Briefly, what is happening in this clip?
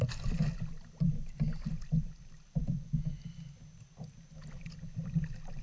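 Sea water lapping and slapping against the plastic hull of a Hobie Outback kayak, a continuous low wash that swells irregularly, with scattered knocks and small splashes.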